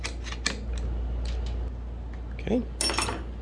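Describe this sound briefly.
Small metal clicks and clinks of a box-end wrench working a 10 mm nut loose on an air file's sanding deck.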